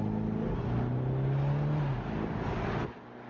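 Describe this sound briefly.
BMW convertible's engine pulling away after a stop and accelerating hard. Its pitch climbs, drops back and climbs again several times as it shifts up through the gears.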